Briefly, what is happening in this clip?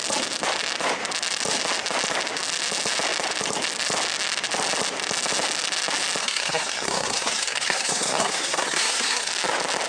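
A Dynamic Fireworks 'Optimum' firework cake firing.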